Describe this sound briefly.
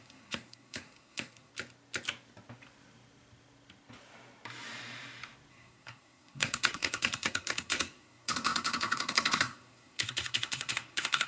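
Typing on a Nixeus Moto V2 mechanical keyboard with clicky Kailh Blue switches: a fast, dense stream of key clicks.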